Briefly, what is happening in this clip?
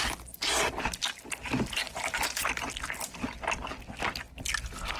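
Fried chicken drumstick with a crisp crust being bitten and chewed close to the microphone: dense, crackling crunches, bite after bite, with wet chewing in between.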